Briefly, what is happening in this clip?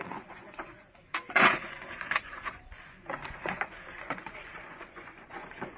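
Irregular clicks, knocks and scraping as crabs and ice are handled in a plastic fish box and dropped into a steel tray.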